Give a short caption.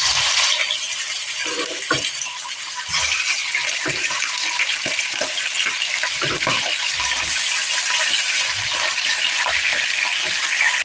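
Raw chicken pieces sizzling in hot oil in a metal karahi.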